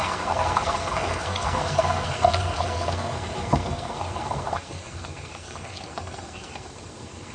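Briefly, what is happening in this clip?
Lemon-sugar water poured from a tilted pot through a plastic strainer into a bowl.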